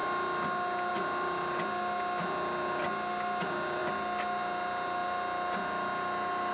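Hydraulic power unit of a Greenerd 10-ton C-frame hydraulic press running: a steady hum and whine from the 5 hp motor-driven pump as the ram travels. Faint light ticks come roughly every half second.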